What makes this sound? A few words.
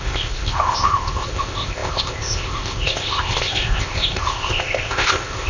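chicken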